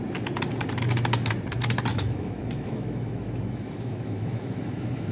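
A quick run of key clicks, like typing on a keyboard, for about two seconds, then a few scattered clicks, over a low steady hum.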